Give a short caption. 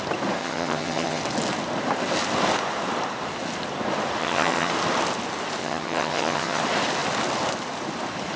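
Super Frying Pan Geyser, a fountain-type geyser, erupting: a continuous hissing splash of boiling water bursting from its vent.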